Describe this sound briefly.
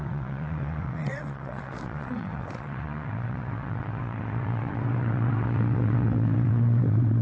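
Wind rushing and buffeting on the microphone of an electric scooter ridden at speed.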